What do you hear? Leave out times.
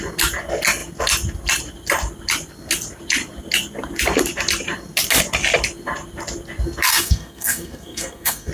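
Crisp food being bitten and chewed close to the microphone, with many short sharp crunches.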